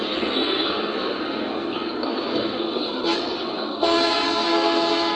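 Road traffic with engines running and a vehicle horn honking: a short honk near the start and a long, loud honk from about three and a half seconds in.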